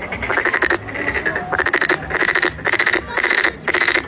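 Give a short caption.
Frogs croaking.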